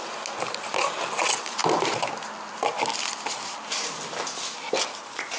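Gloved hands handling electric-bike kit cables and plug connectors: irregular rustling with scattered sharp clicks and taps, the loudest about one and a half seconds in.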